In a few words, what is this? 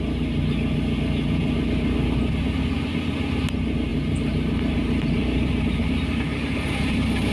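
combine harvester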